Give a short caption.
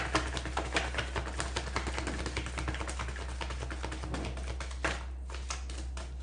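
A deck of tarot cards being shuffled by hand.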